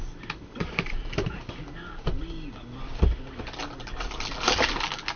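A cardboard trading-card box being slit open with a small knife and handled: irregular clicks, taps and scrapes, busiest about four and a half seconds in.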